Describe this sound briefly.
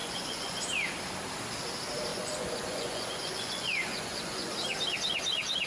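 Birds singing: repeated runs of short high chirps and a few downward-sliding whistles, over a steady background hiss.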